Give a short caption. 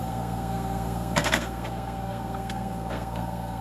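Mini excavator's diesel engine running steadily while it digs wet soil.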